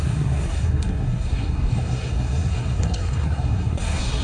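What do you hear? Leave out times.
Casting and retrieving with a spinning rod and reel on a body-worn camera.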